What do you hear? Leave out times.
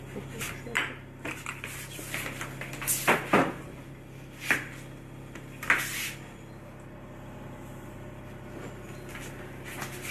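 Kitchen handling sounds while an egg is separated.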